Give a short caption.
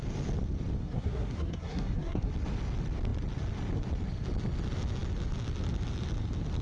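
Wind buffeting the microphone of a camera on a moving motorbike: a loud, steady rumble that drowns out the engine and the surrounding traffic.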